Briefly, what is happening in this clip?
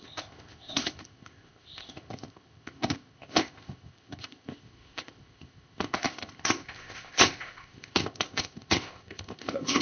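Cardboard shipping box opened by hand: packing tape torn and peeled, flaps scraping and clicking.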